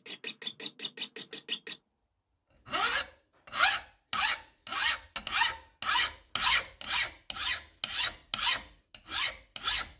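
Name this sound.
file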